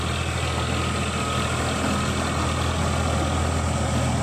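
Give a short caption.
Eicher 551 tractor engine running steadily under load while pulling a tillage implement lowered fully into dry, hard soil. It holds a constant pitch without bogging down.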